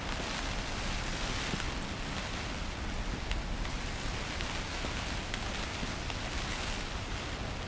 Chapel Fields, Helperthorpe, Malton, UK - inside polytunnel ... outside storm ...
inside polytunnel outside storm ... dpa 4060s on pegs to Zoom H5 clipped to framework ...